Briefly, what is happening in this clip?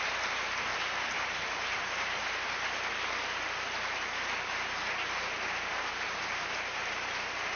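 Audience applauding steadily: dense, even clapping that keeps up without a break.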